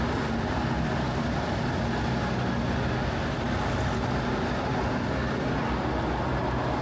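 Steady road-vehicle noise: engines running and traffic, with no distinct events standing out.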